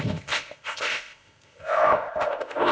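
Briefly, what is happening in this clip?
A rubber Uni-seal grommet being worked into a drilled hole in the wall of a plastic Brute trash can: a run of knocks and rubs against the hollow plastic.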